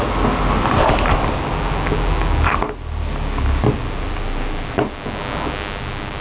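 A BlackBerry Pearl 8110 being squeezed and handled: a few sharp plastic clicks and knocks from its casing and from the desk, the loudest about five seconds in, over a low steady hum.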